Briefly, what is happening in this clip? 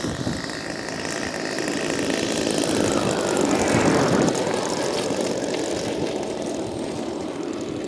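Radio-controlled model airplanes heard across a run of short clips: steady propeller and motor noise from models in flight and taxiing on grass.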